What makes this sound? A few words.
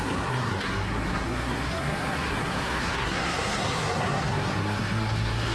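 road traffic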